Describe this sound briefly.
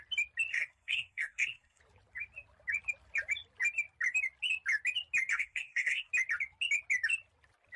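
Yellow-vented bulbuls chattering.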